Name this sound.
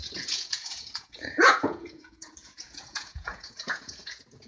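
puppy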